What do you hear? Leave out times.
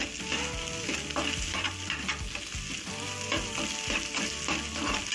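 Eggs sizzling in hot oil in an aluminium pressure-cooker pan while a spatula stirs and breaks them into small pieces, with frequent scrapes and knocks against the pan.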